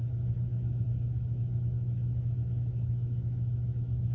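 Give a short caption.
A steady low hum with faint background noise, unchanging throughout and with no other events.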